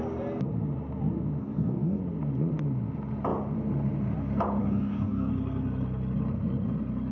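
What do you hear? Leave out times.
Old banger race car engines running in the pits, with people talking around them.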